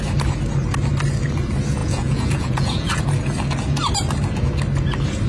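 Golden snub-nosed monkey eating, with scattered small clicks and a brief high squeak about three and a half seconds in, over a steady low hum.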